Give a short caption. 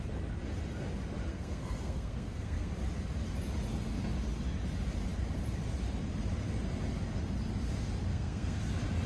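Freight train of covered hopper cars rolling past at close range: a steady rumble of steel wheels on rail.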